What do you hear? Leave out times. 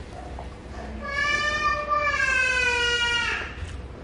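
A cat meowing repeatedly.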